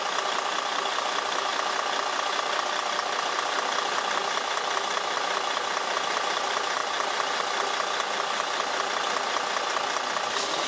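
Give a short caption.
13-litre turbocharged inline-six diesel engine of a highway coach, heard close up in its open engine bay.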